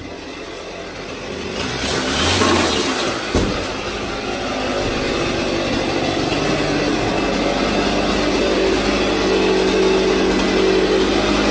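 Gas chainsaw running and cutting into a plywood wall. Near the end its pitch falls away as the engine slows down.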